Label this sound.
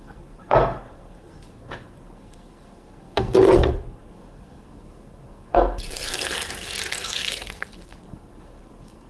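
food dropping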